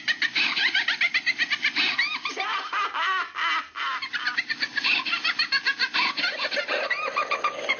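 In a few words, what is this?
baby laughter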